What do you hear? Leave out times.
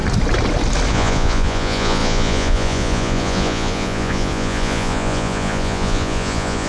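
Wind buffeting the microphone over sea surf washing against shore rocks, a steady rushing noise.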